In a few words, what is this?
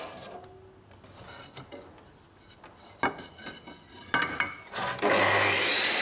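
miter saw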